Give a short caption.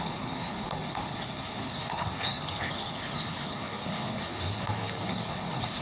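Outdoor rural background with faint bird chirps, broken by five sharp clicks, two of them close together; the clicks are the loudest sounds.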